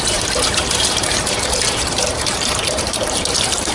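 Water poured from a watering can into a water smoker's water pan, splashing and trickling steadily.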